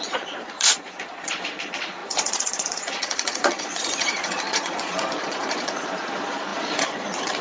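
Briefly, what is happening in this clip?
Handling noise of an angle grinder being fitted into a slidable cut-off stand.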